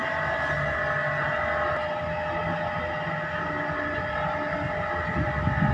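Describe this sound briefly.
A steady machine whine made of several held tones.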